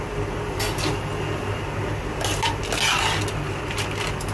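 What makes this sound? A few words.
utensils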